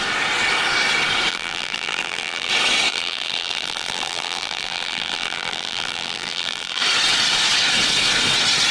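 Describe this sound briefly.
Steam locomotive No 3 Twizell hauling a train of coaches past at close range: a steady hiss and rush of steam and running noise, growing a little louder as the coaches pass.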